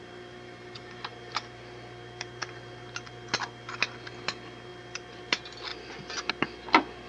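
Scissors cutting a strip from an aluminium soda can: irregular small snips and clicks, with one louder click near the end.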